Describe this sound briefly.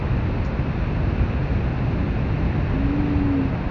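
Ocean surf breaking and washing up the beach, a steady rushing of waves with some wind on the microphone.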